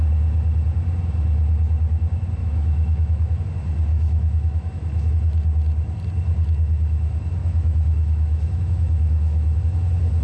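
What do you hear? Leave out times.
Freight train led by EMD SD40-2 diesel locomotives approaching slowly and passing close by, with a deep, pulsing diesel rumble.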